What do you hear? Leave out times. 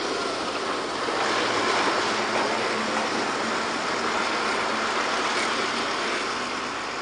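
Diesel dump truck and excavator working at an earthworks site: a steady engine noise.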